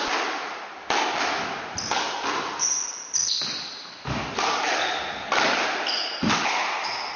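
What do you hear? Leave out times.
Squash rally: a quick run of sharp cracks as the ball strikes rackets, walls and the wooden floor, each echoing in the enclosed court, with short high squeaks of shoes on the floor between them.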